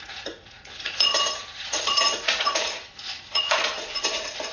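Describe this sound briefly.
Ice cubes dropped one at a time with metal tongs into a glass tumbler, with the tongs also knocking the glass ice bucket: a string of irregular clinks, each with a brief glassy ring.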